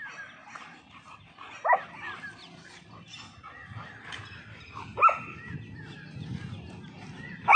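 Dogs tugging at a toy together and barking in play. There are single sharp barks about one and a half and five seconds in, and two quick barks near the end, with softer yips between.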